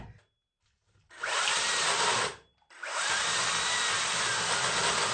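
Makita 36 V cordless electric chainsaw running in a short burst of about a second, stopping briefly, then running steadily as it cuts into a log of dry apple wood.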